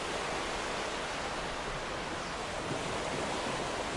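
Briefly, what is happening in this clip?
Sea waves surging and washing in.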